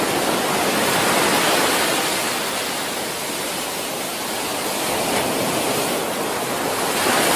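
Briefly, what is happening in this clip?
Ocean surf breaking on a beach.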